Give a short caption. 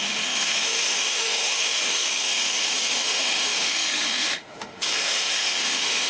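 Ryobi 18 V cordless drill boring holes through a steel frame with a twist bit.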